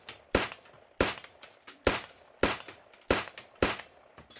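Ruger Mini-14 rifle fired in steady semi-automatic shots, about one every half-second to second, seven shots in all.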